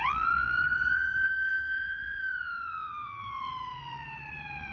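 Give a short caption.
Fire apparatus sirens on a call.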